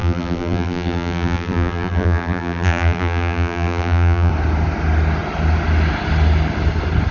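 Diesel engines of a Caterpillar hydraulic excavator and a dump truck running with a steady low hum while the excavator digs and loads dirt. A brief rush of noise comes about two and a half seconds in.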